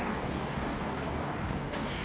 Pasadena, Kalifornien, USA - LA - pasadena intersection
LA - pasadena intersection, colorado / los robles; traffic and passengers;